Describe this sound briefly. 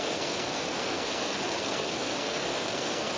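Steady in-flight noise of a Skyranger microlight: the engine and propeller drone under a rush of airflow on the microphone, without change.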